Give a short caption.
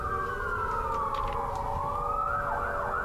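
Warning sirens wailing.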